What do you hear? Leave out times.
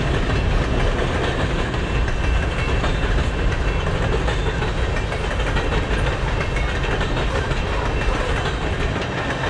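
Coal train hopper cars rolling past close by: a steady rumble with the clickety-clack of steel wheels on the rails.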